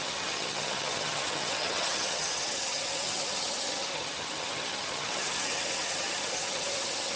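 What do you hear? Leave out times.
Belt grinder running steadily while a wooden axe handle is pressed to its coarse sanding belt in about five short passes, each a louder hiss of wood being ground away. The handle's end is being slimmed to fit the axe's eye.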